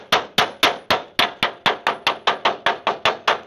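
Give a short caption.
Hammer blows on a steel truck chassis rail, each with a short metallic ring.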